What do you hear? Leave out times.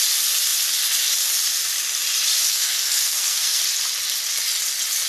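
Flour-dredged chicken breasts sizzling steadily in hot olive oil and butter in a skillet, searing over medium heat.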